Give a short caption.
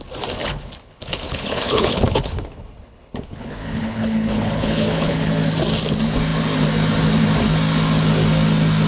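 Knocks, clatter and scraping as pieces of RV wall panel and broken wood are handled and dropped into a wooden dump trailer.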